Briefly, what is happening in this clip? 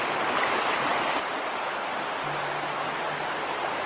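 Shallow forest creek running over rocks.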